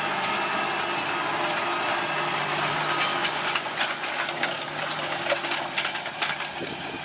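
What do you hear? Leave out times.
A John Deere 8R tractor's diesel engine running steadily as it pulls a Kinze planter through a field.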